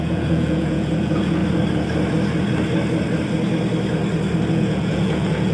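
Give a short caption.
Mercury 250 hp outboard engine idling steadily out of the water, its telltale spitting a stream of cooling water, a sign that the water pump is working.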